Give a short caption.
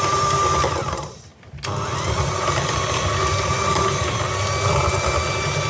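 Scattered light knocks and clinks of utensils against a glass mixing bowl.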